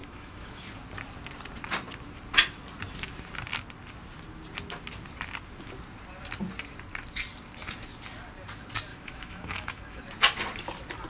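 Poker chips clicking as a player fingers and riffles her chip stacks at the table, a scatter of light irregular clicks with two sharper clacks, about two and a half seconds in and near ten and a half seconds in.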